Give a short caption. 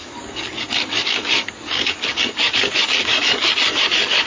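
Curved hand pruning saw cutting through the woody stem of an anting putri (Wrightia religiosa) plant in quick, even strokes.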